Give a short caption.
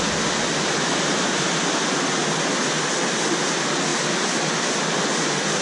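Steady rushing of whitewater rapids heard from the raft.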